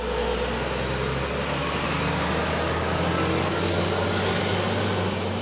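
A vehicle engine idling, a steady low hum with broad noise over it, which drops away near the end.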